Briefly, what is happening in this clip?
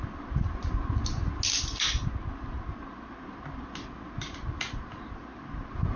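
Utility knife blade scraping and clicking on the laptop's plastic bottom panel as a small hole is cut.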